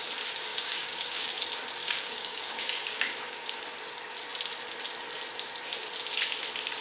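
Water from a hose jet spraying and spattering on an elephant's wet head and back: a steady hiss broken by irregular splashes.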